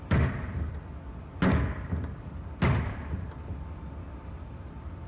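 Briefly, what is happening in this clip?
Eight loud, sharp blows at uneven intervals, each ringing on briefly: a long-handled tool striking the painted wall panels.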